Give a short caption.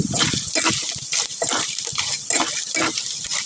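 Battered chicken skin deep-frying in hot palm oil in a wok, with dense, irregular crackling pops over a steady sizzle, while a ladle stirs it through the oil.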